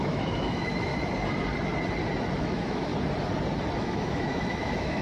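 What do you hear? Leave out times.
Rodalies commuter electric train rolling slowly along the platform in an underground station: a steady rumble of wheels and traction gear, with a faint high wheel squeal over it.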